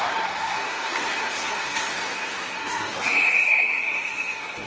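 Ice hockey referee's whistle blown once, a long steady blast starting about three seconds in, stopping play after a scramble in front of the net, over the general noise of the rink.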